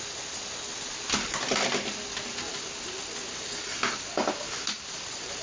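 Sharp clicks and clatter of diecast model cars being handled on a Lego Technic platform, in two short clusters, about one and a half seconds in and about four seconds in, over a steady hiss.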